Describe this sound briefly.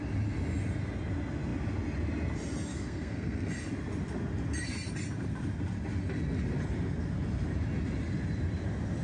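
Norfolk Southern freight cars rolling past over a grade crossing.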